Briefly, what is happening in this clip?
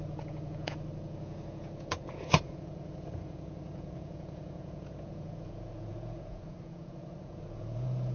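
2008 Ford Mustang GT's 4.6-litre V8 on its stock exhaust, heard from inside the cabin with the windows up.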